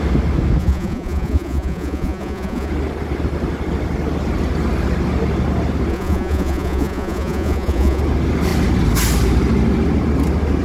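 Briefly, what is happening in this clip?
Diesel freight train passing slowly.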